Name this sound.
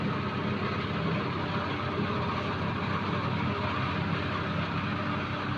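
motor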